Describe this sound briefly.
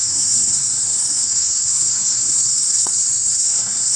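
Toyota Landcruiser 80 Series 4.2-litre turbo-diesel engine working at low revs, rising and falling as it crawls over deep ruts on a climb that it struggles with. A steady, loud insect drone sits high above it.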